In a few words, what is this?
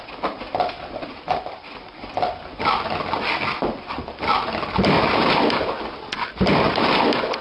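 dog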